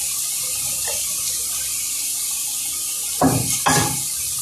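Corn fries deep-frying in hot oil: a steady sizzle, with a short sharp knock near the end.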